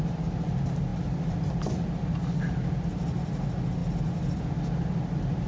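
Graphite pencil scratching faintly on drawing paper in light sketching strokes, over a steady low hum.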